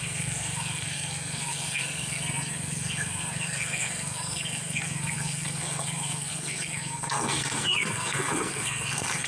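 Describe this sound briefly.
Birds chirping and calling, many short notes, over a steady high-pitched whine and a faint low hum.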